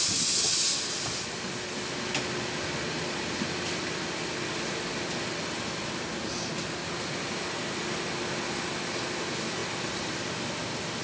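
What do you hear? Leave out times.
Cabin of a LiAZ 6213.21 city bus with its diesel engine running at idle, a steady hum.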